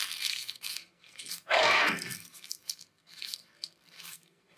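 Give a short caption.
Sanitary napkin packets being handled and pushed into a vending machine's stacking column: plastic wrappers rustle, and small clicks follow.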